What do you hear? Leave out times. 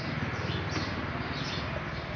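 Small birds chirping repeatedly in the background.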